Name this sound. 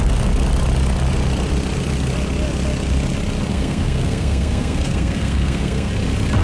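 engine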